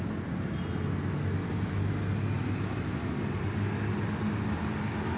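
Steady low rumble of motor vehicles, an unbroken hum with no distinct knocks or clicks.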